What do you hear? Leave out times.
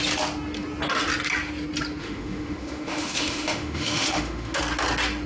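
Gelatin leaves being handled into a plastic bowl of water to soak: scattered light clicks and rustles as the stiff sheets are taken up and tapped against the bowl and pushed into the water, over a faint steady hum.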